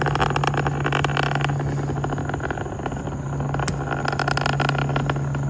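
Falcon 9 rocket's Merlin engines heard from far off: a steady low rumble with dense crackling. A single sharp click comes a little over three and a half seconds in.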